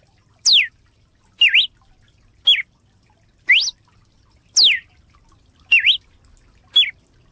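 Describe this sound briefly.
Red-cowled cardinal (galo de campina) giving its whip-like 'açoite' call.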